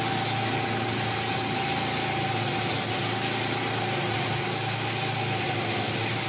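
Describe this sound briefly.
Engine running steadily at a constant speed: a low hum with a steady whine above it, over a continuous hiss.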